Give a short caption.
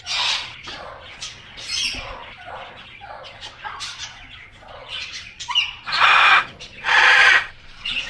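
Wild macaws calling: a busy string of short squawks and chirps.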